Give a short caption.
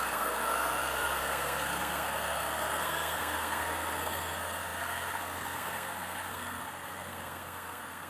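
Volvo FM concrete mixer truck's diesel engine pulling away and accelerating.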